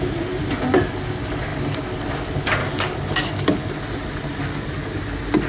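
A metal ladle clinking against a large steel cooking pot of boiling chè, five or six sharp, irregularly spaced clicks over a steady low hum.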